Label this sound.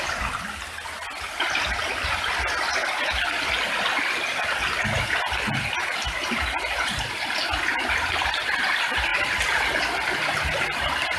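river current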